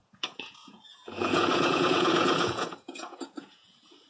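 Vintage electric sewing machine stitching a short run of rapid, even needle strokes lasting about a second and a half, starting and stopping, with a click shortly before it and a few softer clicks after.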